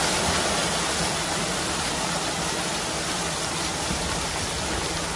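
Gravel pouring and sliding out of a raised tipper semi-trailer body onto a pile: a steady, even rushing hiss.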